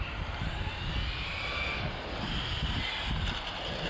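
Brushless electric motor of an MCD XR5 1/5-scale RC car (SSS 230KV motor) whining, its pitch rising and falling as the car speeds up and slows, over a low, uneven rumble.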